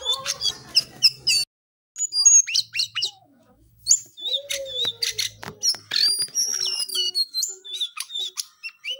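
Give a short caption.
Caged jongkangan songbird singing a long, varied run of quick chirps and whistled phrases, some notes sliding up and down.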